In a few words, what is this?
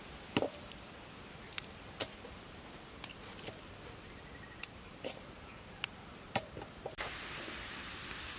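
snapping flowers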